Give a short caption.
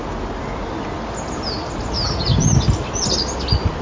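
Small songbirds chirping in the background.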